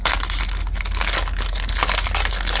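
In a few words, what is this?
card pack wrapper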